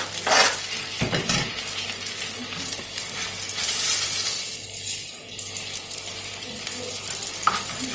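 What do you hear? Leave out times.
Floured perch fillets sizzling in a non-stick frying pan, with a slotted spatula scraping across the pan several times as they are lifted out.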